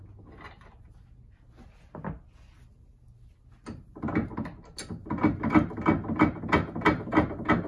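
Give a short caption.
Hand tools being handled at a workbench: a few scattered sharp clicks and knocks.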